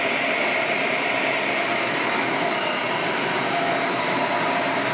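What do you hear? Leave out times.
Twin-die blown film extrusion line running: a steady, loud rush of motors and cooling-air blowers with a constant high whine over it.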